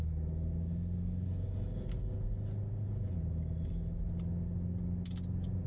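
Car engine and road noise heard from inside the cabin while driving along a street, a steady low hum whose engine note shifts as the car changes speed. A brief clicking rattle about four and a half seconds in.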